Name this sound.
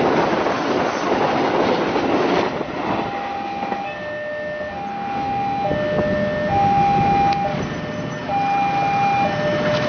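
level crossing alarm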